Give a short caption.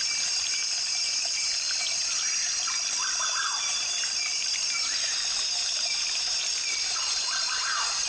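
Rainforest brook recording: water trickling steadily over stones, under a steady high-pitched buzzing.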